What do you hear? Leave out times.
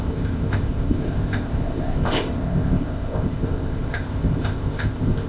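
Diesel railcar running along the track: a steady low rumble of engine and wheels.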